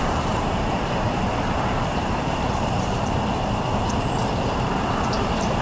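Steady, loud rushing background noise with no clear rhythm or pitch. A few faint, short high chirps come about three to four and a half seconds in.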